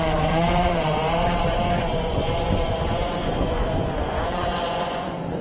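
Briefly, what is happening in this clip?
Surf and wind.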